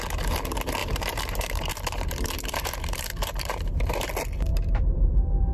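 Plastic snack wrapper crinkling and crackling as it is torn open by hand, stopping about four and a half seconds in. A steady low rumble runs underneath and is louder near the end.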